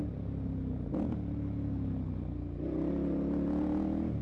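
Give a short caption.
KTM 1190 Adventure R's V-twin engine pulling on a gravel road, its pitch rising and falling again and again as the throttle is rolled on and off. Scattered sharp clicks of gravel come from under the tyres.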